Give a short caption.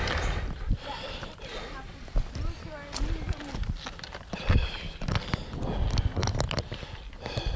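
Indistinct voices in the background, with rustling and handling noise on the camera microphone.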